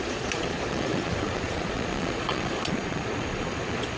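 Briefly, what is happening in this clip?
Steady rush of a flowing river.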